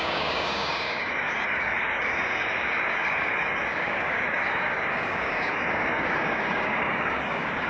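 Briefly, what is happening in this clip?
Airbus A330 jet engines heard from the ground.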